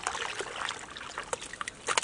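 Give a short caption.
Hands groping and sloshing through shallow muddy water, with many small splashes and drips.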